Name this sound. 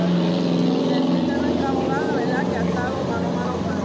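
vehicle engine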